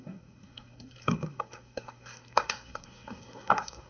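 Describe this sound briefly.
Metal spoon knocking and scraping in a plastic bowl as it stirs sticky homemade slime being activated with contact solution.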